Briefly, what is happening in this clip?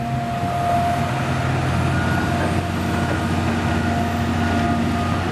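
Hitachi Zaxis 350 excavator's Isuzu diesel engine running steadily under hydraulic work.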